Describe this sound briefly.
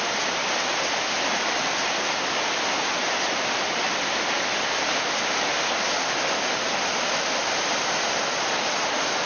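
Chaudière River falls in high water: a steady, loud rush of heavy water pouring over the falls.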